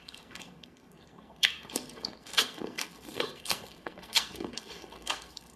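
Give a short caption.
Close-up wet eating sounds of biting into and sucking on a sauce-soaked corn on the cob.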